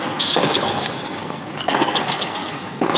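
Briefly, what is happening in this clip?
Tennis rallies on a hard court.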